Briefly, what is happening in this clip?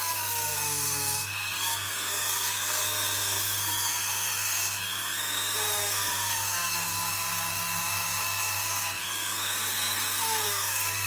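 Handheld rotary tool with a small wire brush wheel running against zinc diecast toy-car parts.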